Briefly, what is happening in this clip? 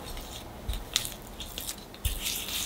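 Silicone spatula scraping and pressing soft butter cookie dough against the sides of a glass bowl: faint, irregular scrapes and light clicks.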